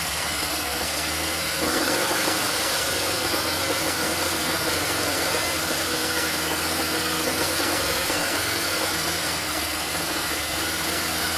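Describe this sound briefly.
Freshly rebuilt Jowett Javelin flat-four engine running steadily, soon after its first start since the rebuild.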